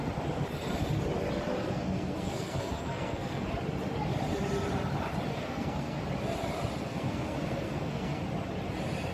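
Steady low rumble of outdoor city noise, without any single sharp event standing out.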